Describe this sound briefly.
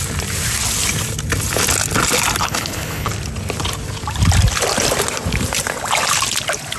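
Shallow water sloshing and splashing in irregular bursts as a person wades through weedy marsh water and sweeps a woven basket scoop through it.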